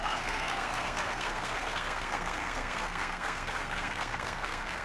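Audience applauding steadily, with a shout or two in the first second.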